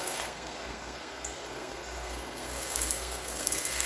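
Hiss of a hand-pumped pressure sprayer shooting a thin jet of liquid. It stops about half a second in and starts again for the last second and a half.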